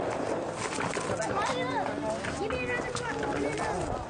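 Fireworks going off: a sharp bang at the start, followed by scattered pops and crackles, with people calling out in the background.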